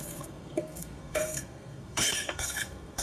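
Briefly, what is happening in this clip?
A spoon stirring and scraping a thick cooked stuffing mixture in a stainless steel saucepan, with scattered clinks against the pan.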